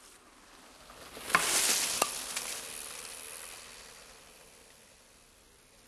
Sound effects > Animals
Bike riding in the forest
bicyc, forest, bike, stereo